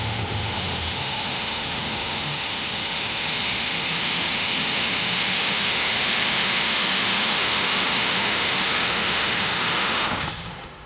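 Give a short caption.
Multi-engine modified pulling tractor running flat out under load during a pull.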